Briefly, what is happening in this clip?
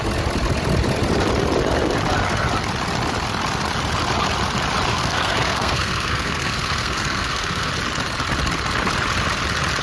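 Ford 6.7 L Power Stroke V8 turbodiesel idling steadily, heard up close in the engine bay, as it runs to be checked for fuel leaks after a CP4 injection-pump bypass kit install.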